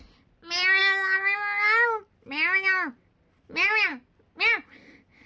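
A voice making high, meow-like cries with no words: one long drawn-out call, then three shorter calls that rise and fall, each shorter than the last.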